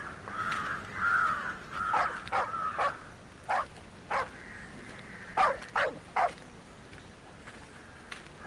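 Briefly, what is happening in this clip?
A dog barking on and off in short, sharp barks, sometimes two or three in quick succession.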